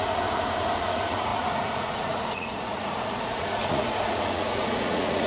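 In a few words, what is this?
elevator button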